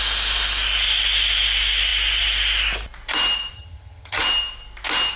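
A long, slow breath exhaling vape smoke, a steady hiss that stops about two and a half seconds in. Then the shutter of a Canon EOS 5D Mark III clicks three times, about a second apart, each click followed by a short high beep.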